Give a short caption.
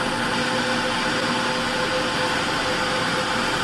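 Drill press running steadily, its bit drilling into a small wooden block held in a clamped jig.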